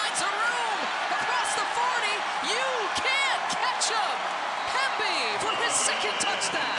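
Football stadium crowd cheering loudly throughout a long touchdown run, with many voices shouting and whooping over the steady roar.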